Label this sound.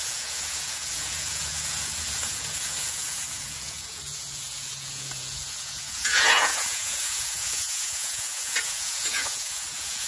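frying food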